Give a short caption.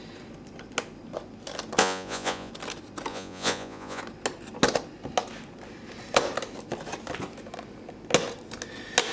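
Hands handling and opening a cardboard retail box in a clear plastic sleeve, with a utility knife: scattered clicks, taps and short rustles of plastic and card.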